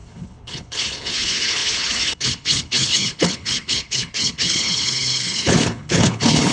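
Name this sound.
impact driver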